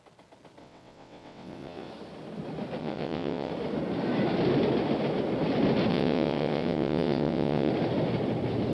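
A train approaching, growing steadily louder over the first four seconds or so, then running on steadily with a fast run of wheel clicks over the rails.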